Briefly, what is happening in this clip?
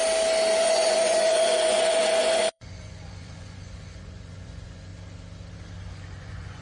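Airbot Supersonics Aura cordless stick vacuum's motor finishing its spin-up to a steady high whine.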